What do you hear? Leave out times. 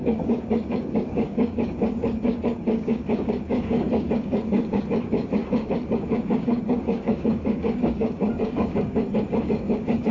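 Narrow-gauge steam locomotive 'Tom Rolt' working along the line, its exhaust beats coming in a quick, even rhythm over a steady rush of noise.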